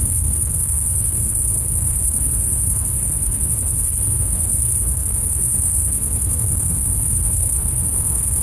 In my garden, listening to... you !
Zoom H4n + Soundman OKM II classic